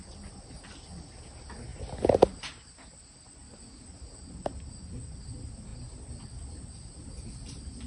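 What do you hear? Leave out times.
Insects trilling steadily in a high, even drone.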